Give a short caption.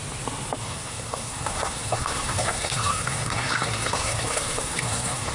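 Small boat being paddled: scattered knocks and clicks of the paddle against the hull and light water sounds, over a steady background of insects.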